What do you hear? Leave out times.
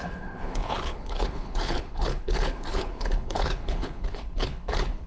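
Spoon scraping seeds and stringy pulp from the inside of a halved pumpkin, in quick repeated scrapes.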